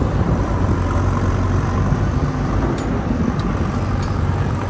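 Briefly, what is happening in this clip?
JCB 3DX backhoe loader's diesel engine running under working load while digging and loading mud, its level rising and easing as the work goes on.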